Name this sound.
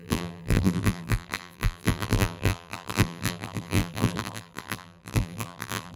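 gunfire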